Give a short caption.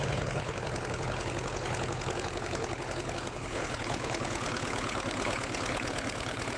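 Farm tractor engines running steadily at low speed, their pitch shifting a little now and then, as tractors tow the pulling sled back down the track and move up to hook on.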